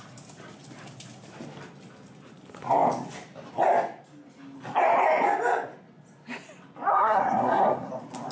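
A dog barking, a string of loud short barks that starts about three seconds in and comes in several quick groups.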